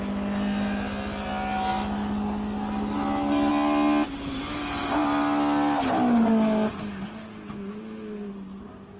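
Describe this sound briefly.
Hill-climb race cars accelerating hard up the course one after another, engines revving high and changing up through the gears, the pitch stepping down at each shift.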